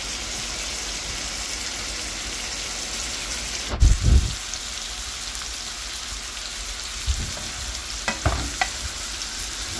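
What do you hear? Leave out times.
Beef liver sautéing in oil in a frying pan, a steady sizzling hiss.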